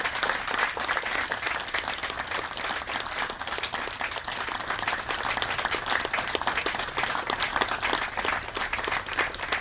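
A small audience applauding, loudest at the start and then steady, thinning to separate hand claps near the end.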